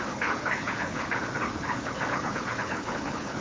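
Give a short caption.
Roller coaster train running on its track.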